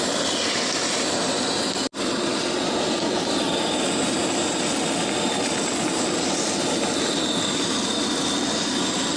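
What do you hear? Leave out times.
Beaten eggs sizzling in a hot cast-iron skillet on a propane camp stove, a steady hiss with the burner running beneath it, and a fork or spatula now and then working the eggs in the pan.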